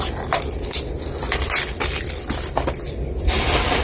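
Plastic wrapping being torn and crinkled off a DVD case, with a few sharp clicks and a longer rustle near the end.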